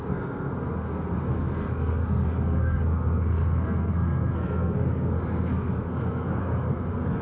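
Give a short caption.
Steady road noise inside a car cruising on a motorway at about 105–110 km/h, heard through the windscreen dashcam.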